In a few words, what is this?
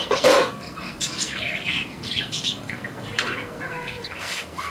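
bird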